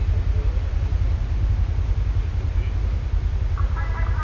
Scarborough District, UK - Motorcycle Road Racing 2016 ... Gold Cup ...
Sighting laps ... Mere Hairpin ... Oliver's Mount ... Scarborough ... open lavalier mics clipped to baseball cap ...